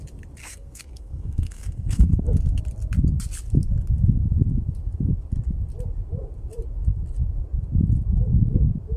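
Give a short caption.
Adhesive tape pulled off the roll in quick crackling rips as it is wound around the tops of three long poles, through most of the first two-thirds. In the later part, low rumbling thumps and rustling become the loudest sound.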